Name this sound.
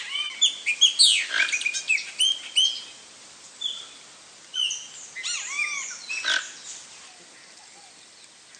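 toucan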